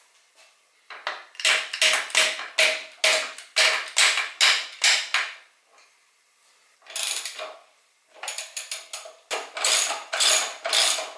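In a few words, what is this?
ratchet wrench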